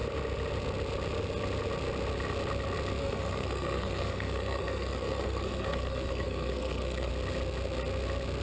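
ATV engine running steadily while riding along a trail, an even engine sound with no revving or changes in pitch.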